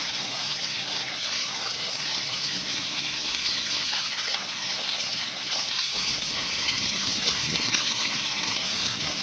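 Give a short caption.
Water trickling and splashing steadily into a garden pond from a small inflow.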